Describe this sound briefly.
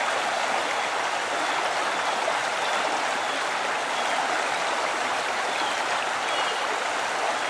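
Stream water rushing steadily, with faint short high chirps repeating at a steady pace above it.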